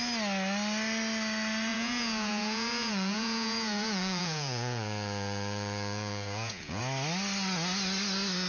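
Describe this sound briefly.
Two-stroke chainsaw cutting into a big tree trunk to fell it, its pitch wavering as the bar loads up in the wood.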